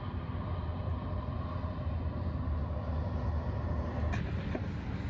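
Steady low rumble of distant vehicle traffic, unbroken throughout.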